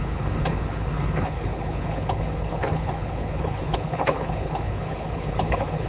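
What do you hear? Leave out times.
Blizzard wind blowing hard: a loud, steady low rumble with hiss and scattered ticks.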